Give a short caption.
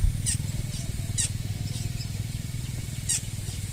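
A motor vehicle, most like a motorcycle, passing by.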